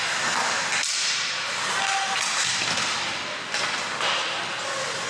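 Ice hockey play: skate blades scraping and hissing on the ice, with several sharp clacks of sticks and puck, the loudest about a second in.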